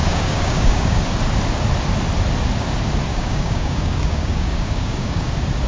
Tempelhofer Feld, Berlin - wind in birch trees
place revisited (often here, if possible...) wind in the birches
(Sony PCM D50, Primo EM172)